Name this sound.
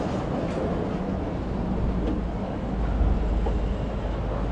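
wind noise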